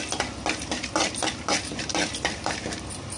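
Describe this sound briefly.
A slotted metal spoon stirring and scraping in an aluminium kadai while tempering spices fry in a little oil.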